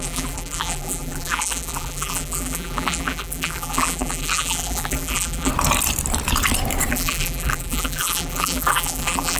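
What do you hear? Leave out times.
Close-miked chewing of crispy deep-fried rice cakes (tteok).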